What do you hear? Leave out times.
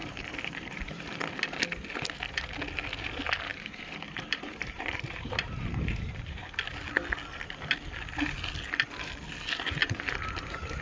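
Bicycle tyres crunching and crackling over loose gravel and rough tarmac as it rolls along, with a dense run of small irregular clicks and low rumbles of wind on the microphone at times.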